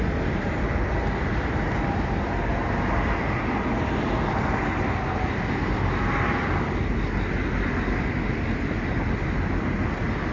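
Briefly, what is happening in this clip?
Road traffic running steadily.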